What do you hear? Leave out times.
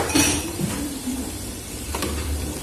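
Squid rings and fish pieces deep-frying in a large aluminium pan of oil, with a steady hiss. A wire skimmer scrapes and clinks against the metal pan several times.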